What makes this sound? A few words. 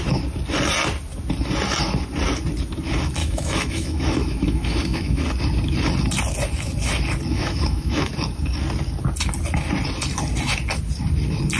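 ice scraping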